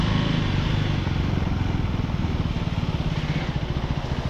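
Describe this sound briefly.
Motorcycle engine running at low speed as the bike rides along a rough dirt lane, with a steady low engine note.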